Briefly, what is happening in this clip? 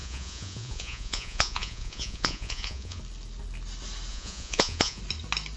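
A spoon clicking and scraping against a bowl as fritter batter is spooned out into a cast iron skillet, with hot oil sizzling under it. The clicks come irregularly.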